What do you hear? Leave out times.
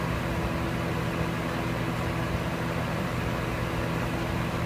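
Steady low hum of a running machine with a faint hiss: room tone.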